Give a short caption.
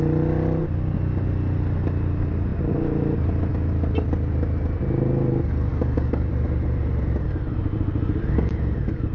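Sport motorcycle engine running steadily under the rider, its pitch stepping down a couple of times early on as the revs change.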